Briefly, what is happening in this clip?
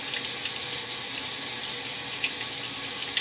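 Maytag Centennial top-load washer filling its tub: a steady rush of water pouring in, with small scattered ticks and splashes.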